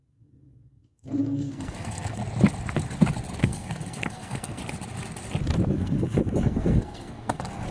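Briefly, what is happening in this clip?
LEGO Technic pieces being handled and pressed together: sparse small plastic clicks and knocks with silence between.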